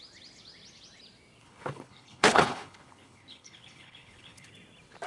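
Plastic storage bins knocking down into a pickup truck's bed: a light knock about two seconds in, then a louder thump, and another knock near the end. Small birds chirp in between.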